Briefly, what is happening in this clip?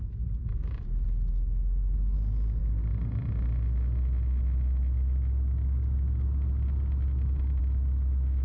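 Car moving slowly, heard from inside the cabin.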